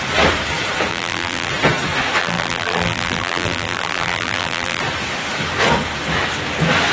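A wet cloth rubbed over the raw wood of a tree-trunk slab tabletop in repeated wiping strokes, each a short faint rubbing hiss, coming irregularly about once or twice a second.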